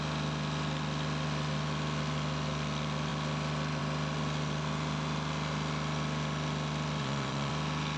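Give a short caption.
Tractor's diesel engine running steadily while pulling a trolley loaded with sugarcane, heard from the driver's seat close to its upright exhaust.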